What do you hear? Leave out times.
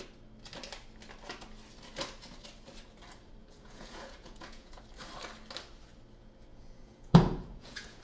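Kitchen knife chopping garlic on a plastic cutting board.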